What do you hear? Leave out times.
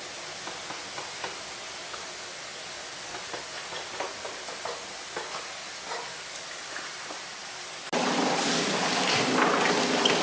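Small clicks and taps of knives on cutting boards over quiet factory room noise.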